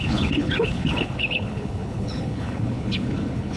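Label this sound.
bird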